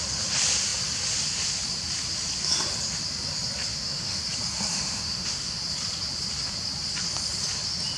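Steady, high-pitched chorus of insects over a low, even rumble, with a few faint ticks and rustles and a brief high note near the end.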